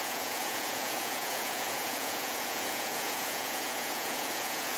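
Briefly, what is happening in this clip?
Heavy rain pouring down in a steady, unbroken rush over a waterlogged parking area.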